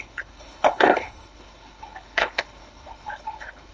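Sharp clicks and knocks of a hard plastic miniature-kit sprue being handled. There is one click at the start, a louder cluster about a second in, two more a little past halfway, and faint ticks near the end.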